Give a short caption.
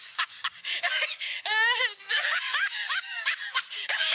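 High-pitched comedic laughter, a rapid run of short giggling cackles that keeps going with only brief breaks.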